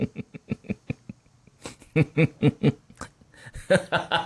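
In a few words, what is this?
laughter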